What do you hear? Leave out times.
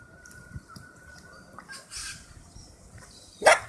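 A dog barking.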